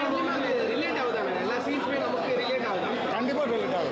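Speech only: a man talking, with other voices chattering in the background.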